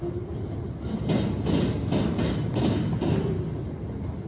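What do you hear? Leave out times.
Loaded rail-train flatcars rolling by, a steady rumble of steel wheels on rail.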